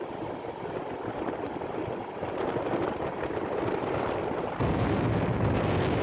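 Surf breaking and washing up the beach, with wind blowing on the microphone. About four and a half seconds in, the wind buffeting suddenly gets much louder and deeper, a low rumble over the surf.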